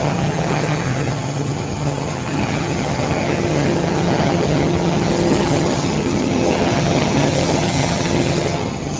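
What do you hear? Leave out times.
2015 Toyota RAV4's 2.5-litre inline-four engine running, heard close up in the open engine bay.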